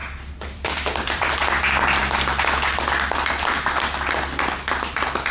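A small group applauding, with many hands clapping unevenly. The clapping starts just after the opening, swells after about a second and thins out near the end.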